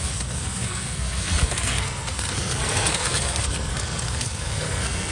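Wind buffeting the microphone outdoors: a steady low rumble with an even hiss over it.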